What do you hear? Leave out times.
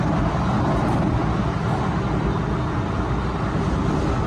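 Hong Kong MTR M-Train electric multiple unit running at speed through a tunnel, heard from inside a passenger car: a steady rumble of wheels on rail and running gear.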